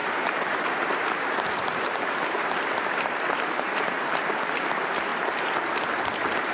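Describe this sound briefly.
Long, steady applause from a large audience clapping.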